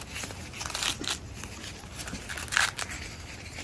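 Husk leaves being torn and peeled off an ear of corn by hand: a few short rustling tears, the loudest one near the end.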